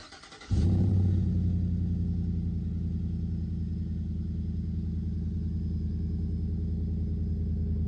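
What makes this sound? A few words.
truck exhaust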